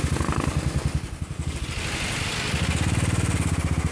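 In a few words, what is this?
motorcycle engine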